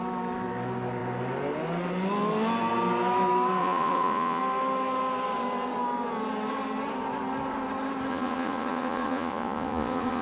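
Several gas-powered RC racing boats running at high revs, their small two-stroke petrol engines giving a high-pitched buzz with more than one engine note at once. The pitch rises about one to two seconds in and dips near the end.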